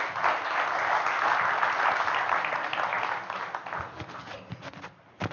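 Audience applauding, strong for about four seconds and then dying away, followed by a couple of sharp knocks near the end.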